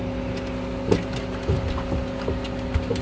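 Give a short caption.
A steady machine hum with several fixed tones runs throughout.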